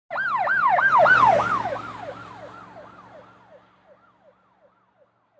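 Siren in a fast up-and-down yelp, about three rises and falls a second, loud at first and then fading away over several seconds, with a faint low hum beneath.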